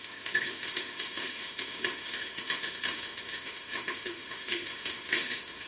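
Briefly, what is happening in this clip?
Food frying in hot fat on the stove.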